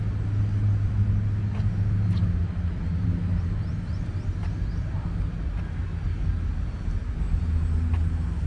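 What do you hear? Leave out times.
Steady low rumble of distant city road traffic.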